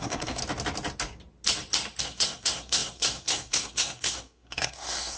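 1961 Olympia SM7 manual typewriter being typed on. A quick run of lighter clicks comes first, then steady sharp keystrokes at about five a second, and near the end a longer sliding sound as the carriage return lever is thrown.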